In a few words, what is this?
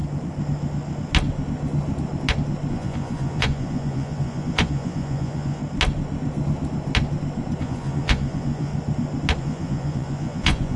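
ticking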